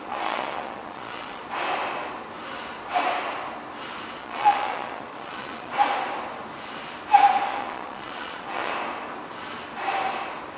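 A giant latex balloon being blown up by mouth: about eight rhythmic breaths, roughly one every second and a half, each with a short squeaky tone as air is pushed into the balloon.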